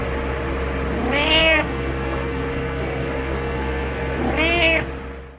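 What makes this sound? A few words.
cat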